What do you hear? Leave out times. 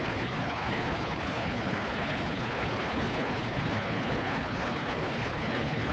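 Steady noise.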